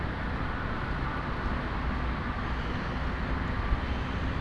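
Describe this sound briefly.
Steady road traffic noise of an outdoor city street.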